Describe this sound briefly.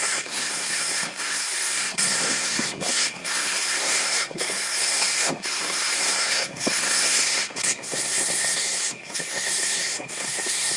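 A turning tool cutting into a log spinning on a wood lathe, peeling shavings off in a dense, high rasp.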